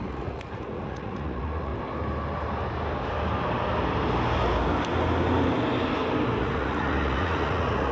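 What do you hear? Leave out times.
Road traffic passing close by: a steady rumble of vehicles going past.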